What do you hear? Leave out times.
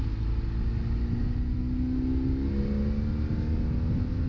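2003 BMW R 1150 R's air-cooled boxer twin pulling through the gears, its pitch climbing and dropping back several times as the rider accelerates and shifts. Heavy wind rush on the helmet-mounted microphone runs under it.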